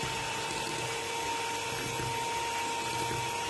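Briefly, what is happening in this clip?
Electric hand mixer running, its twin beaters whisking eggs in a glass bowl. The motor's steady whine creeps slowly higher in pitch as the speed is raised.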